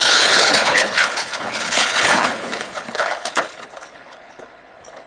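A car dropping from a truck-mounted crane and crashing down against the truck, with a sudden loud crash and then about three seconds of crunching, cracking and scraping that die away.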